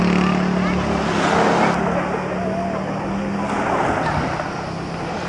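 An engine running steadily, its low hum fading out about three and a half seconds in, over a wash of waves, wind and distant voices.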